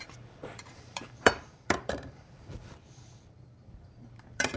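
A metal spoon clinking against a small stainless saucepan and a ceramic plate as raisin escabeche is spooned out onto the plate. There are a few light clinks, the sharpest about one and a half seconds in, then a quiet stretch before another short clatter near the end.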